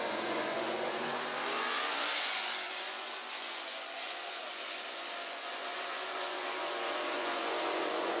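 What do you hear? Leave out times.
Chevy Nova drag cars' V8 engines running at full throttle down a drag strip, their pitch climbing and falling through the gears. The sound comes in several edited passes that change abruptly from one to the next.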